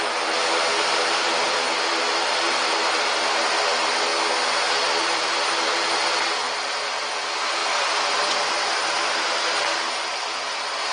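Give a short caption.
Cockpit noise of an ATR 72-600 taxiing: the steady drone of its twin Pratt & Whitney PW127M turboprop engines and propellers, a hum of several steady tones over a broad rush. The level dips briefly a few times.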